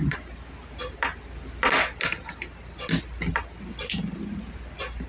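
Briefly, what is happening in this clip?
Typing on a keyboard.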